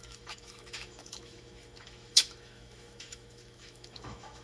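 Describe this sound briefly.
Close-up mouth sounds of chicken being bitten and chewed.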